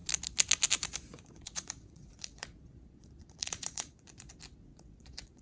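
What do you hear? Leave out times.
Siberian chipmunk biting and chewing a crisp dried vegetable chip: quick, crisp crunches in irregular clusters, with short pauses between bites.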